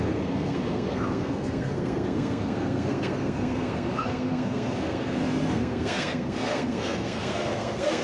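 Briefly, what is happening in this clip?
Freight wagons of open gondola type rolling slowly past at close range, their wheels running on the rails with occasional sharp clanks over rail joints.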